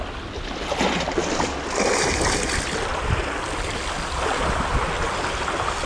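Wind on the microphone over small sea waves washing and splashing against a shoreline rock.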